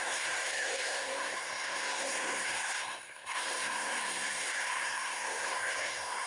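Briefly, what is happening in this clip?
Milwaukee M12 Fuel brushless 5-3/8-inch cordless circular saw ripping a pine 2x8 lengthwise. The motor's pitch wavers as it works under load, and the sound dips briefly a few times as the cut pauses. It is a slow, hard rip for this small saw.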